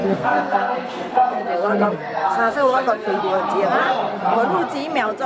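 Several people talking at once: overlapping chatter of a tour group.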